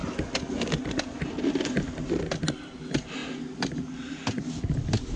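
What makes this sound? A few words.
footsteps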